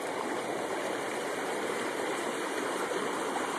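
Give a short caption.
Rocky mountain creek rushing over stones in shallow riffles.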